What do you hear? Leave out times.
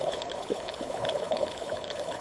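Sea water moving around a camera held in the water: a steady, muffled wash with gurgling and scattered faint clicks and pops.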